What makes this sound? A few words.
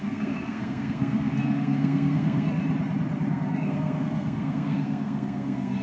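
locomotive engine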